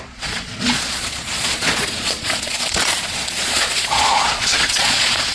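Plastic bubble wrap crinkling and rustling as it is pulled open by hand, starting about half a second in, with many small crackles and one sharper click a little over two and a half seconds in.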